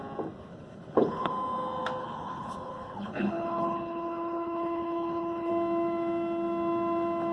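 Othermill desktop CNC mill's stepper motors whining as the machine moves its axes to locate the tool bit's height automatically. One steady tone starts about half a second in. About three seconds in, a second, longer move follows with a lower steady tone, and it cuts off suddenly near the end.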